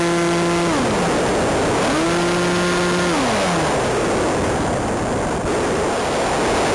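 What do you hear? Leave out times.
Twin electric motors and propellers of a HobbyZone Firebird Freedom RC plane, heard from a camera on board, whining steadily under power.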